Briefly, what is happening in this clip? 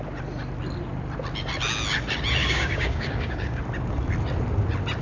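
A flock of gulls calling in short, repeated cries.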